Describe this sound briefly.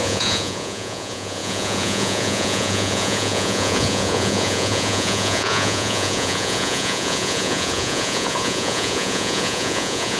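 Cooking pots simmering on an electric stove, giving a steady bubbling hiss. A wooden spoon stirs, and there are several sharp knocks of utensils against the pots.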